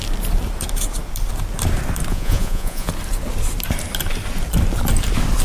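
Light scattered clicks and rustling from a small dog being fitted into a rear-wheel dog wheelchair: harness straps, buckles and the cart's frame being handled. A few sharper clicks stand out about one and a half seconds in and near the end.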